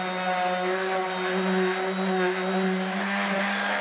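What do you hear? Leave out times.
Cordless electric power tool, a grinder or sander, running steadily on a wooden carving to smooth its sharp edges.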